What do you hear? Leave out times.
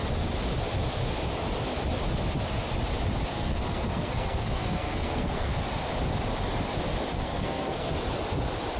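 Loud, steady rush of a mountain headwater stream flowing over rocks close to the microphone.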